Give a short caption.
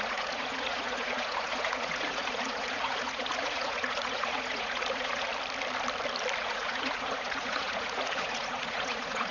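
Shallow stream rippling over flat rock ledges.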